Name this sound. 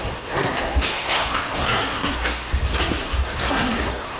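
footsteps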